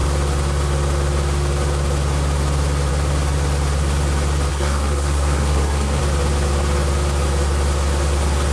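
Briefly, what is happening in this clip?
Light aircraft piston engine and propeller running steadily, a loud constant drone.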